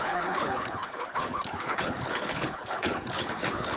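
Motorcycle engine being started and running unevenly on a bike that had broken down, a fault the mechanic takes for a wiring problem.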